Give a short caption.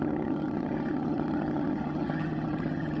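Yamaha RX-135 single-cylinder two-stroke motorcycle engine running as the bike is ridden at a slow, steady pace, its note holding a steady pitch.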